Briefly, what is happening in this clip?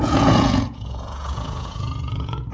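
Lion roaring.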